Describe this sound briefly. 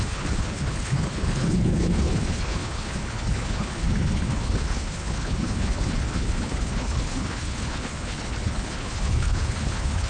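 A river in full flood rushing past a bridge.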